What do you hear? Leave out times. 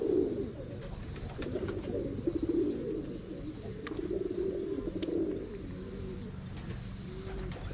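Domestic pigeons cooing.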